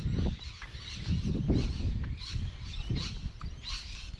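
Birds calling outdoors, a steady string of short, high calls about twice a second, with irregular dull low thumps underneath.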